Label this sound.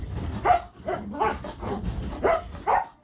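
dog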